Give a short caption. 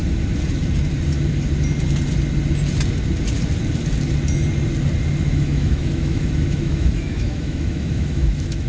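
Cabin noise of a Boeing airliner taxiing after landing: the jet engines at taxi idle give a steady rumble.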